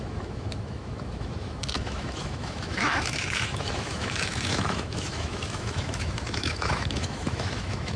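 A metal spoon cutting into and scooping the firm flesh of a peach: several scraping strokes, with a sharp click about one and a half seconds in.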